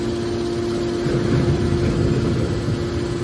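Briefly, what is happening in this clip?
Electric motor and hydraulic pump of a scrap metal baler running with a steady hum.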